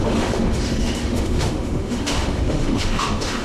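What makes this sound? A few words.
mine cart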